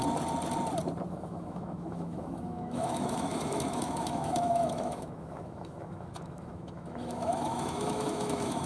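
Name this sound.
sewing machine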